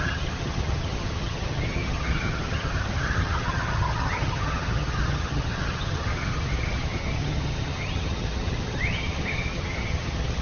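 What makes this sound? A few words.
wild turkey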